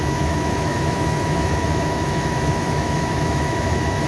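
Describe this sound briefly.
SCM L'Invincible TI 5 spindle moulder running steadily with its spindle at speed: a constant low drone carrying a steady high whine.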